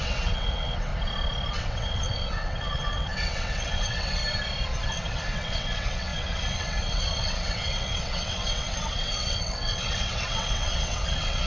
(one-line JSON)
{"title": "Mediapark, Köln - trains and tree crickets", "date": "2019-07-30 21:45:00", "description": "(Tascam iXJ2 / iphone / Primo EM172)", "latitude": "50.95", "longitude": "6.94", "altitude": "51", "timezone": "Europe/Berlin"}